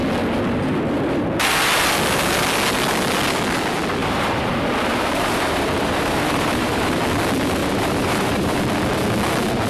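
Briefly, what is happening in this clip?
F-16 Fighting Falcon jet noise during an airshow flying display.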